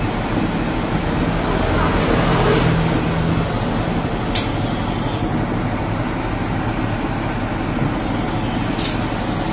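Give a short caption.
A steady rushing hiss of workshop equipment.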